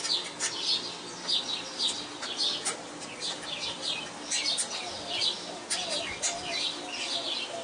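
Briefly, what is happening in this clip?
Small birds chirping over and over in the background: short, quick high chirps.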